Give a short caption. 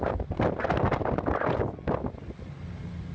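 Wind buffeting the iPad's microphone in irregular gusts, over a steady low drone from the car ferry's engines.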